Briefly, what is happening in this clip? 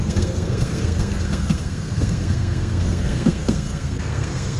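Clicks and knocks of an aluminium motorcycle top box being handled.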